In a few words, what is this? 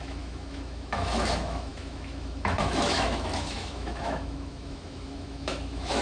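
pot stirring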